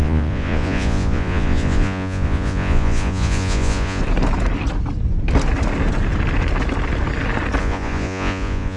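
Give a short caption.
Wind rushing over a helmet- or body-mounted camera microphone, with tyres rumbling and rattling over a dirt trail as a mountain bike descends at speed. The noise is steady and heavy in the low end.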